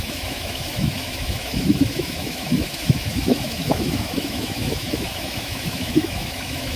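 Water trickling and gurgling at a small sluice channel: a steady hiss with irregular low gurgles.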